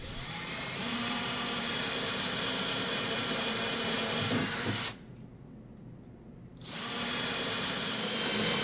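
Cordless drill boring pilot holes into a wall, in two runs. The first builds up over about a second, runs steadily and stops suddenly about four and a half seconds in; the second starts after a pause of under two seconds.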